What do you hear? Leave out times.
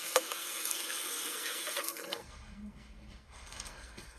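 Bathroom sink faucet running into the basin while baby clothes are rubbed and rinsed by hand under the stream, with scattered small splashes and clicks.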